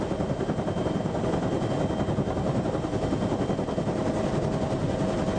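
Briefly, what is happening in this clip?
Bell UH-1 Huey helicopter's rotor chopping and turbine running, heard from inside the cockpit, with a steady high turbine whine over a dense rotor and engine noise.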